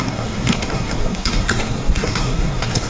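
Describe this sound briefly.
Typing on a computer keyboard: irregular keystroke clicks, some single and some in quick runs.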